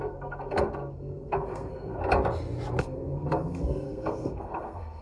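Front-loading washing machine drum turning with water inside, a small ball tumbling in the steel drum and knocking against it irregularly, over a steady low motor hum.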